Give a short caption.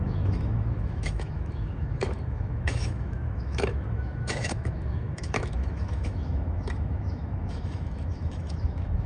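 Outdoor ambience: a steady low rumble with about eight short, sharp ticks scattered through it.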